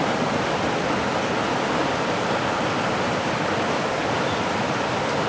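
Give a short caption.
Mountain creek water rushing and bubbling steadily, where a jet of water spouts up from the creek bed and dies back to a boil.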